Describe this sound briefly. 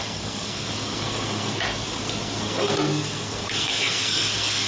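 Food sizzling and frying in metal pans on a commercial gas range, with a utensil stirring and knocking against the pans now and then, over a steady low hum.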